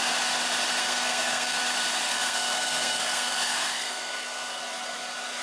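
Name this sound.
hair dryer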